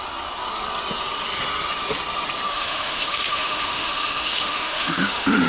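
Bathtub tap running steadily, water pouring into the tub, with a few faint clicks and a couple of louder short thumps near the end.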